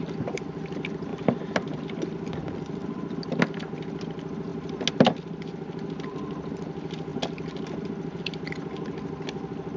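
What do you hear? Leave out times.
A steady low mechanical drone, with a few sharp clicks and knocks from handling a freshly caught fish and fishing tackle.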